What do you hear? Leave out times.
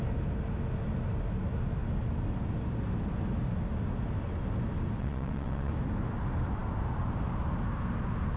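Motorbike on the move.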